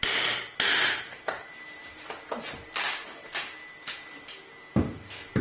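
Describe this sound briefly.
Hammer and pry bar breaking apart wooden kitchen cabinets and wall panelling: an irregular string of sharp knocks and cracks.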